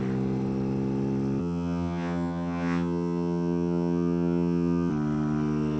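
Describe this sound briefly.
Kawasaki Z125 Pro's 125 cc single-cylinder four-stroke engine through an aftermarket exhaust, heard while riding.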